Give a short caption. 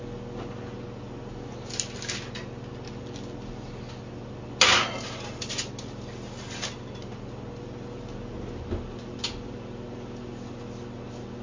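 A metal baking sheet being set onto the rack of a gas range's oven.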